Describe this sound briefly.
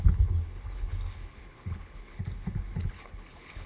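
Water sloshing and splashing against a kayak hull, with repeated low bumps and a few sharp knocks, as a hooked fish is fought and netted alongside.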